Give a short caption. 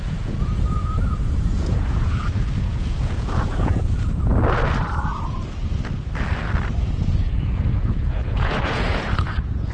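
Wind rushing over the camera's microphone in flight on a tandem paraglider: a steady low rumble.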